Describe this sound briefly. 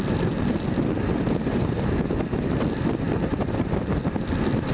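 Wind rushing over the microphone of a camera riding along on a road bike at speed: a loud, steady low rumble without a break.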